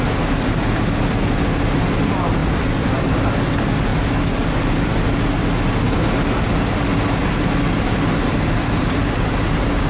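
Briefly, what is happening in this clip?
Parked cars idling with a steady low hum.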